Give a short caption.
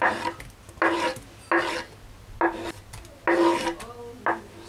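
Wooden chopping board knocking against an enamel wok as sliced onion and garlic are tipped off it onto raw chicken. About ten sharp knocks at uneven intervals, each with a short ring.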